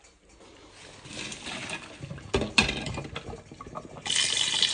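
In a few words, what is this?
kitchen tap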